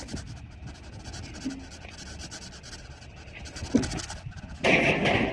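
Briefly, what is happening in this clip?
Scrap metal being handled in a pickup bed.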